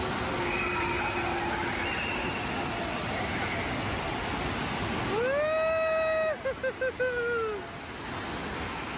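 Indoor wave pool and fountain jets making a steady rush of water, with children's voices echoing in the hall. About five seconds in a child's voice calls out in one long held note that breaks into short pulses and falls away.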